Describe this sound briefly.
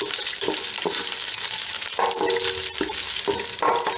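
Cashews and raisins sizzling as they fry in Dalda in a pan, stirred with a spoon that knocks and scrapes against the pan many times, some knocks ringing briefly.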